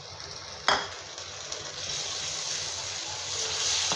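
Onion-tomato masala sizzling in a hot karahi just after a little water has been added, stirred with a wooden spatula. A single sharp knock about a second in, then a hiss that builds from about two seconds in and stops just before the end.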